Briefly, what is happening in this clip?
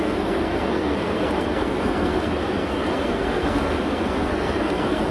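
Freightliner Class 90 electric locomotive with a Class 66 diesel locomotive coupled behind, moving slowly past: a steady low drone of the locomotives with rumbling wheels, unchanging throughout.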